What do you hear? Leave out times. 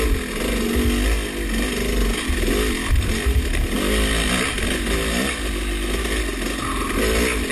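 Dirt bike engine revving up and down as it is ridden along a rough, tight trail, with sharp knocks and clatter from the bike over the ground and low wind rumble on the microphone.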